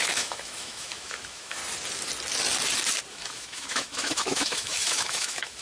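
Plastic kimchi pouch and disposable plastic glove crinkling and rustling as kimchi is pulled out of the bag. Loud rustles at the start and again around three seconds in, then lighter crackling.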